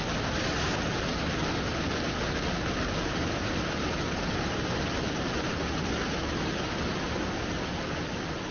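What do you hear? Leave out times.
Rushing water of a mountain waterfall and its rocky stream.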